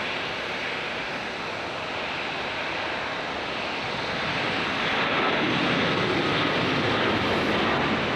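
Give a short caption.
Jet airliner climbing out after takeoff: engine roar fading away with a steady whine.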